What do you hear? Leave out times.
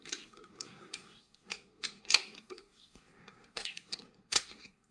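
Hand ratchet clicking in quick runs as the main bearing cap bolts on a 2JZ engine block are run down evenly, seating the caps onto their locating dowels.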